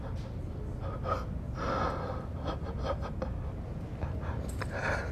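A person crying softly: faint gasping, breathy sobs that come in short bursts, with a louder run near the end.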